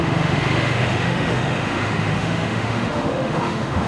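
Steady background noise of a busy market stall with a low hum running under it, and no distinct knife or cleaver strokes.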